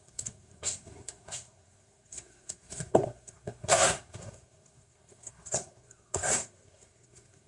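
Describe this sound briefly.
A cat licking yogurt out of a plastic yogurt pot and pawing at it: scattered soft clicks and rustles of the plastic on cardboard.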